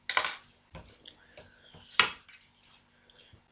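A few sharp knocks and rustles of a hand and pencil moving over a paper drawing on a desk, the loudest knock about two seconds in.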